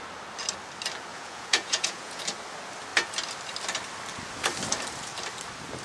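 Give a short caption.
Irregular sharp clicks and knocks, a dozen or so spread unevenly.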